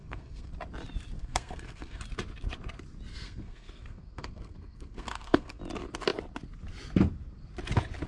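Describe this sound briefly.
Cardboard parts boxes and plastic-bagged chainsaw parts being handled: plastic crinkling and cardboard rustling with scattered light knocks and clicks.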